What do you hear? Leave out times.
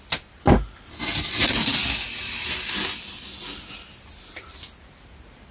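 Masking tape being peeled off a painted board: a noisy tearing sound in two spells.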